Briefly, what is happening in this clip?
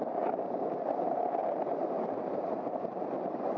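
Steady wind rush and engine noise from a Honda CBR250R motorcycle being ridden, heard as a constant dense rumble that never lets up.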